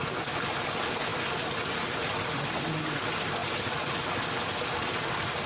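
Spring water gushing steadily from a pipe and splashing onto rocks into a shallow pool.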